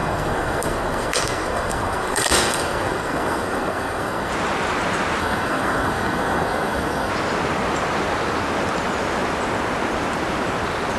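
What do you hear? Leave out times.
Dry dead wood cracking and snapping in sharp single cracks over a steady rushing background.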